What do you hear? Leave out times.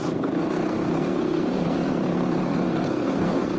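Dirt bike engine running steadily under light throttle while riding a trail, heard from the bike.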